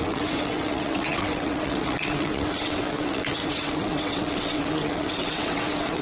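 Boiled penne sliding off a steel strainer and dropping into a pan of pumpkin sauce: faint soft wet squishes with a few light clicks, over a steady low hum.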